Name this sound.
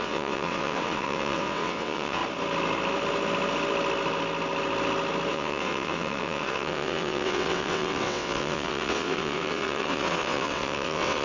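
excavator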